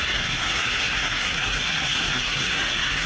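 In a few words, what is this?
wind noise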